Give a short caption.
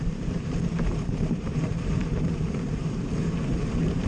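Wind buffeting the microphone of a camera on a moving mountain bike, over the steady low rumble of the tyres rolling on a gravel road, with a few light clicks and rattles.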